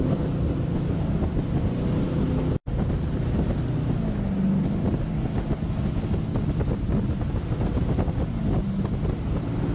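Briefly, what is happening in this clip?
Jet boat's engine running at speed through whitewater, its pitch sliding up and down with the throttle, over wind buffeting the microphone and rushing water.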